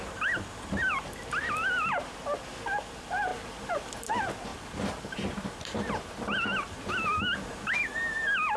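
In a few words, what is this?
puppy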